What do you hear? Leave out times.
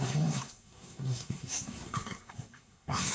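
Pit bull–type dog growling in rough bursts during a play-fight with a cat, with scuffling against the bedding.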